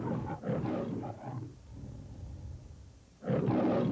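The MGM logo lion roaring. One roar trails off in the first second and a half, a quieter low stretch follows, and a second loud roar begins near the end.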